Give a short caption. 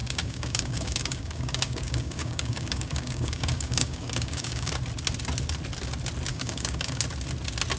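Burning lump charcoal crackling faintly: many small, irregular sharp pops and ticks over a low steady rumble.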